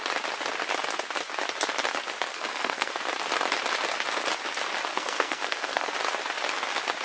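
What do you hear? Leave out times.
Heavy rain pattering steadily on a canvas tent, heard from inside.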